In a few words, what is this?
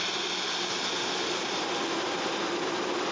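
jet engine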